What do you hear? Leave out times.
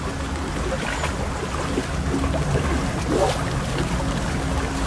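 Wind rumbling on the microphone over choppy lake water lapping at the bank, with a faint steady hum underneath and a few faint clicks.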